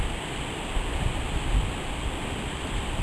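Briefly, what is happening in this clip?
Steady rush of surf breaking on a river-mouth bar, with uneven gusts of wind buffeting the microphone.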